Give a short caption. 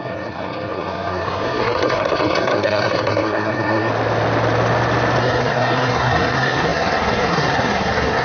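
Small piston helicopter's engine starting. A few scattered clicks come first.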